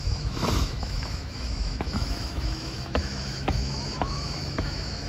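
Insects chirping steadily in a high band, with footsteps on the steps as light taps about every half second.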